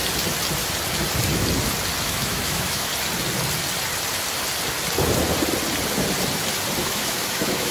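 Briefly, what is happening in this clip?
Heavy rain falling steadily on a wet paved road, a dense even hiss.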